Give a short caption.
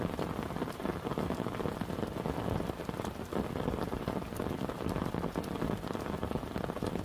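Heavy rain falling steadily on a clear plastic tarp shelter and wet ground: a dense, even hiss full of fine drop ticks.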